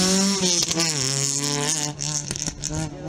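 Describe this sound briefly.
Opel rally car's engine revving hard as it drives past and pulls away.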